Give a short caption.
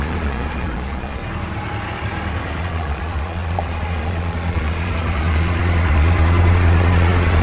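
Engine of a Hoa Mai light dump truck loaded with sand, running low and steady as the truck creeps over rough ground.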